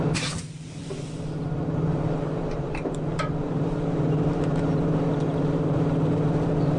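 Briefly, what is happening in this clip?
Semi truck's diesel engine idling steadily, with a few short knocks over it.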